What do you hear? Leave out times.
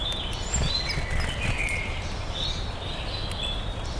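Wild songbirds singing in a forest, many short chirping phrases overlapping throughout, over a low steady background rumble. Faint scattered clicks come from a red squirrel nibbling a seed close to the microphone.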